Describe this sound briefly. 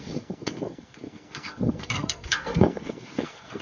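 A sawmill's steel band blade uncoiled and handled, the flexing steel rattling and clanking in an uneven string of sharp knocks and clicks.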